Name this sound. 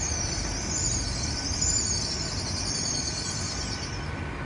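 train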